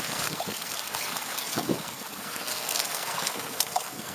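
Choppy seawater rushing and splashing along the hull of a Hobie Tandem Island sailing kayak under sail: a steady rush broken by many small splashes.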